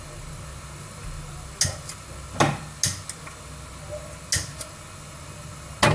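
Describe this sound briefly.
Low steady hum of a microwave oven, with a few sharp clicks.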